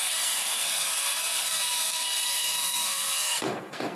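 Coop Controls automatic coop-door actuator motor running steadily with an even whir as its arm pulls the door closed. It cuts off abruptly about three and a half seconds in with a knock.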